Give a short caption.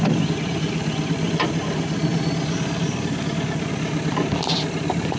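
A boat motor idling steadily, with a few sharp clicks and knocks scattered through it.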